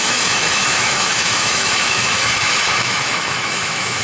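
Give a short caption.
Oxy-fuel cutting torch hissing steadily as it burns through a seized steel track-shoe bolt.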